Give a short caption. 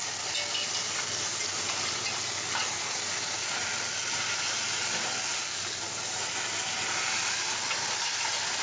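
Hot juices sizzling in a cast iron Dutch oven, a steady hiss, with faint scrapes and ticks of metal tongs and a spatula against the pot.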